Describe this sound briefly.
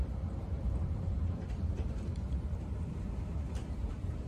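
Cabin rumble of a low-floor tram pulling away and running along its track.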